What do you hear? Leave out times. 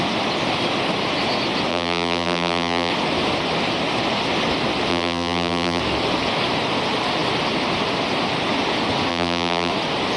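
Whitewater rapids rushing steadily, a loud, constant roar of breaking water.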